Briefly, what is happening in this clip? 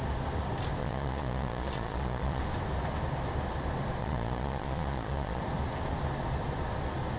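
Steady low cockpit noise of an Airbus A320 on approach: airflow over the nose and the engines running, even throughout, with a few faint clicks.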